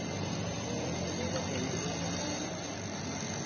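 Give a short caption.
Steady roadside street noise, a continuous hum of traffic with no single event standing out.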